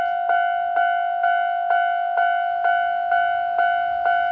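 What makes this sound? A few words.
train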